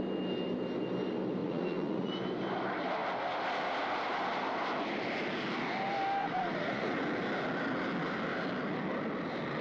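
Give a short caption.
F-4 Phantom jet engines running steadily on a low approach pass.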